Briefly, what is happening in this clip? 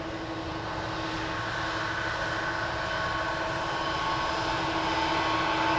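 Boeing 777's twin jet engines running at low taxi power.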